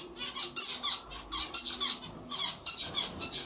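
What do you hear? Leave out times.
Zebra finches bathing in a water bowl: repeated quick splashing and wing-fluttering in the water, with frequent short, high chirping calls from the birds.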